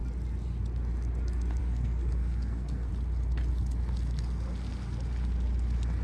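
Wind buffeting the microphone: a steady low rumble with a faint crackle over it.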